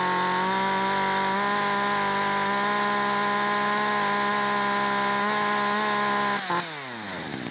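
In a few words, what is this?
chainsaw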